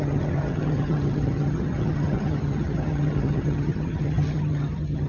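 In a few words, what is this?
ambient noise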